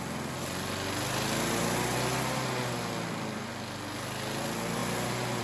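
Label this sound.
lawnmower engine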